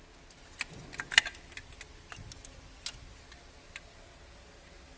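Irregular light clicks and taps of hands handling rubber hoses, wiring and plastic connectors around a car engine's water pump and thermostat housing, the sharpest cluster a little over a second in.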